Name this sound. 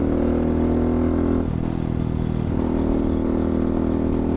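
motorcycle exhaust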